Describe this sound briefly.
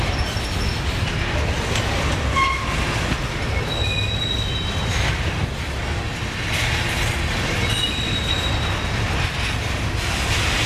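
Covered hopper cars of a long freight train rolling past: a steady low rumble of steel wheels on rail, with short high-pitched wheel squeals coming and going throughout.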